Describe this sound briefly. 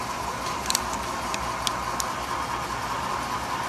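Laser engraver running while it etches a glass whiskey bottle.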